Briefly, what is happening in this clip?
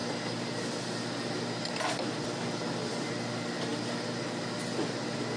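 Metal parts of a PanaPress arbor press clicking and clinking as it is assembled by hand, over a steady shop hum.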